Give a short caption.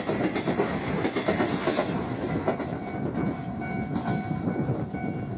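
A 1500-series diesel railcar train passing over a level crossing, its wheels clacking over the rail joints as the engine runs, with the crossing's warning bell ringing.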